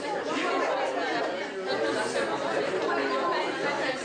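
Many people talking at once in a large hall: steady, indistinct crowd chatter of a gathering.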